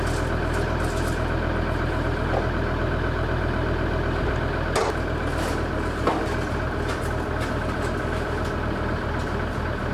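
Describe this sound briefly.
Land Rover Defender Td5 five-cylinder turbodiesel idling steadily.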